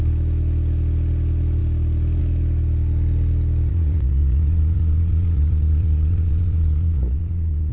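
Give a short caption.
Cold start of a VW Golf MK5 GTI's 2.0-litre turbocharged four-cylinder, heard at the tailpipes of its R32-style centre twin exhaust.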